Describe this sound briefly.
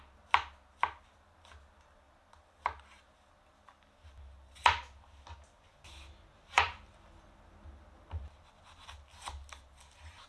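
Chef's knife slicing mushrooms on a cutting board.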